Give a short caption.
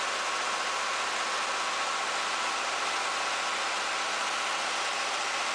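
The Cummins 6CTA8.3-G2 turbocharged, aftercooled six-cylinder diesel of a Cummins/Onan 150 kW standby generator set, running steadily at constant governed speed.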